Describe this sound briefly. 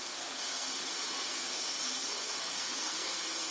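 MIG welding arc tack-welding a half-inch steel round-bar brace to square steel tubing.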